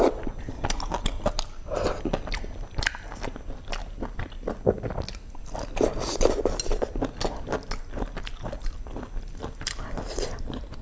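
Close-miked eating of a noodle hot pot: wet chewing and crunchy biting, a dense run of mouth clicks and smacks.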